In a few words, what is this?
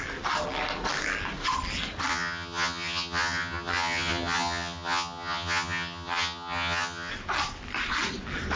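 footsteps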